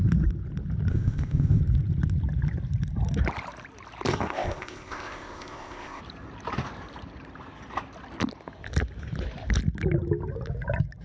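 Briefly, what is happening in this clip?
Water noise picked up by a waterproof action camera under and at the surface of the sea: a low rumble of water moving past the housing, with scattered clicks and knocks.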